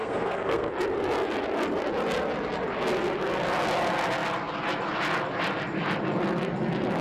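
F-16C fighter jet's engine roar in flight, a dense steady rush with rapid crackling through it.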